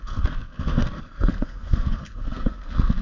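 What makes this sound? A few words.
footsteps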